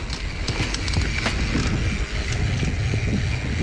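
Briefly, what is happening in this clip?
Mountain bike rolling on a dry dirt singletrack: tyre noise and wind rumbling on the camera microphone, with scattered clicks and rattles from the bike over bumps.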